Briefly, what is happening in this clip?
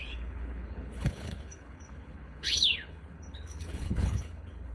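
European goldfinch giving a few high, downward-sliding calls.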